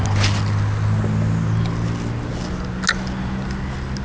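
An engine running steadily, a low even hum, with a single sharp click about three seconds in.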